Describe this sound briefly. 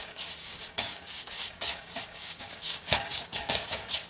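Silicone spatula stirring and mashing a damp ground black sesame filling against a stainless steel bowl.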